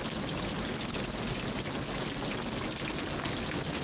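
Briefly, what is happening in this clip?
Snowmelt dripping from the edge of a thatched straw roof: many drops falling at once and striking below in a dense, even spatter of small ticks over a soft hiss. This is the thatch shedding the meltwater of a heavy snowfall.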